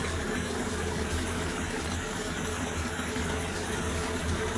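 Bathtub spout running, water pouring steadily into the tub with a low hum underneath.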